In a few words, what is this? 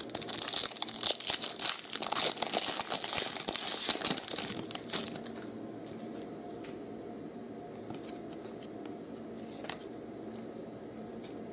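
card pack wrapper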